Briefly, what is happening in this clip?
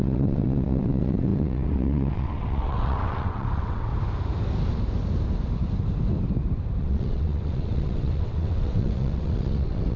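Steady wind and road rumble of a car driving, mostly deep, with wind buffeting the microphone.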